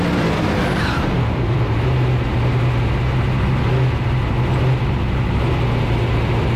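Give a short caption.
Drag race car's engine idling, heard from inside the cockpit.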